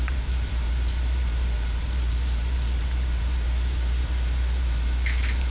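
Scattered faint computer mouse clicks over a low steady electrical hum, with a small cluster of clicks about halfway through.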